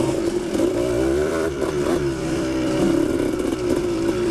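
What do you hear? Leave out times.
Two-stroke dirt bike engine revving up and down as the bike is ridden along tight trail, the pitch rising and falling constantly.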